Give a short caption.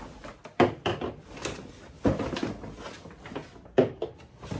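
Bottles and packaging being handled and set down on a hard surface: a run of irregular knocks and clatter with some rustling.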